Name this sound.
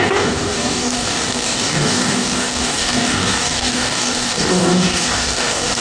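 frying pan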